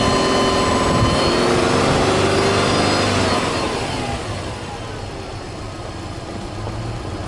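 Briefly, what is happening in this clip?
Subaru Legacy 2.0GT's turbocharged 2.0-litre boxer four idling.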